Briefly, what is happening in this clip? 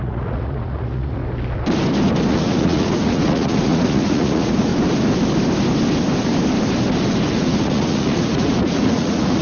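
Wind rushing over the microphone of a moving motor scooter, with the scooter's engine humming low and steady underneath.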